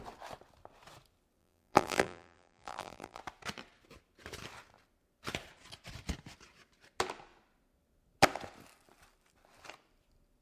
Sound effects > Objects / House appliances
Various sounds made from cardboard.